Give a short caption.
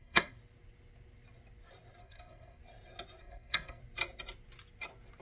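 Small, sparse clicks and taps of hands and a precision screwdriver working on a laser engraver's module.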